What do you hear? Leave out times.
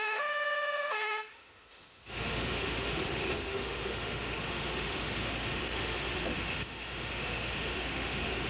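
Fire engine's two-tone siren (Martinshorn) sounding, its two notes alternating steadily.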